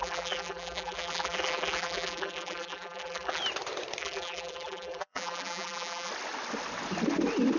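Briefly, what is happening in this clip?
Feral rock pigeons cooing.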